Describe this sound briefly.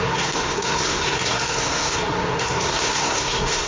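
Rapid irregular clicking and rattling of small hard objects being handled, over a steady mechanical hum.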